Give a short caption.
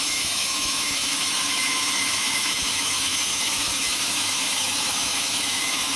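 Band sawmill blade cutting lengthwise through a large teak log: a steady, loud hiss over the machine's running hum.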